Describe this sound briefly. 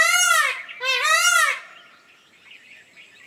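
Indian peacock (male Indian peafowl) giving its loud honking call.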